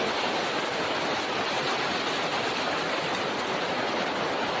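A loud, steady rush of storm-force wind and heavy driving rain, with no letup.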